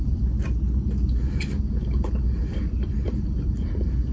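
Close-up chewing and mouth sounds, with a few scattered short clicks and smacks over a low steady hum.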